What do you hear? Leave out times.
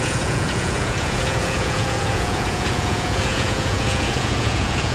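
Diesel locomotive engine running steadily as it slowly hauls a train of old freight wagons past, with their wheels rolling over the rails. The train is limited to about 10 km/h because the wagons are worn and decayed.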